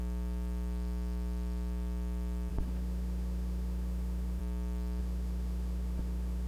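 Steady low electrical hum with a buzz to it. A sharp click comes about three seconds in and a fainter one near six seconds.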